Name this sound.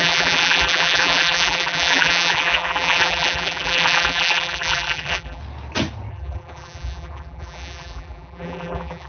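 chewing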